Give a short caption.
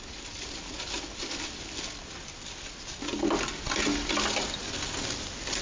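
Gerbils scrabbling and scurrying over wood shavings in a plastic tank: a steady patter of small scratches and rustles. A few short low-pitched sounds come in the background.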